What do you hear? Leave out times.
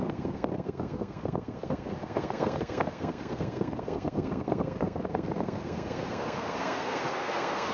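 Wind buffeting the microphone and the sea rushing along the hull of a sailing yacht under sail in a fresh breeze of about 18 knots.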